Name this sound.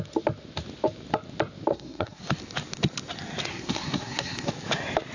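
mortar and pestle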